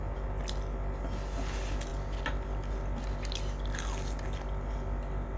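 Close-up eating sounds: crispy fried food being bitten and chewed, with a few scattered crisp crackles, over a steady low background hum.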